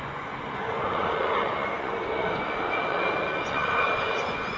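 Fokker jet airliner on landing approach, its two rear-mounted Rolls-Royce Tay turbofans giving a steady jet rumble with a high whine over it, growing a little louder about a second in.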